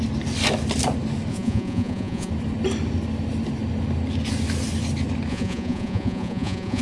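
Printed paper pages being turned and smoothed by hand: a few soft taps and brief paper rustles, with a short rustle about halfway through, over a steady low background hum.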